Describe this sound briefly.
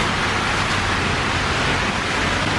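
Steady loud rush of heavy rain, heard from inside a concrete road tunnel.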